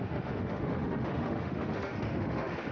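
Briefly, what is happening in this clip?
Wind buffeting a microphone held outside a moving passenger train, over the steady running noise of the coach on the rails.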